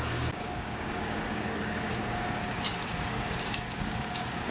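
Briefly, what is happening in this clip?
Diesel locomotive DE70 1's engine idling steadily, a low even drone with a steady higher hum over it, heard around and inside the cab.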